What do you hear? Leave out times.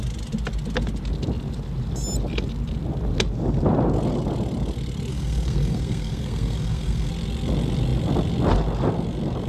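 Wind buffeting the microphone of a bicycle-mounted action camera as the bike coasts without pedalling, a steady low rumble.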